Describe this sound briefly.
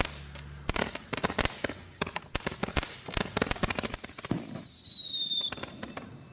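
Fireworks from a Bright Star Dam Busters barrage pack going off: a fast run of bangs and crackling.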